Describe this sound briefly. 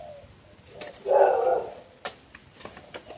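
A dove or pigeon cooing in the background.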